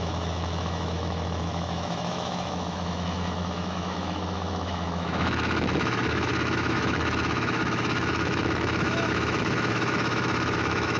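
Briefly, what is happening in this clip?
Engine of construction-site machinery running steadily during a concrete pour.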